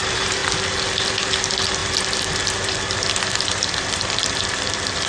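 Batter-coated prawns deep-frying in hot oil in a kadai: a steady sizzle with many small, scattered crackling pops.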